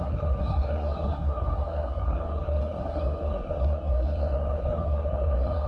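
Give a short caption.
Electric train running along the track, heard from the cab: a steady low rumble with a steady whine of several held tones over it.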